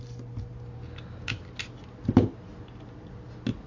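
Small sharp clicks of a Glock pistol's trigger parts being fitted into the polymer frame as a replacement trigger bar is dropped in: about six separate clicks, the loudest a little past two seconds in, over a faint steady hum.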